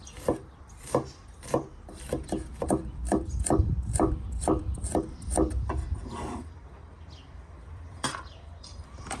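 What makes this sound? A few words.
knife chopping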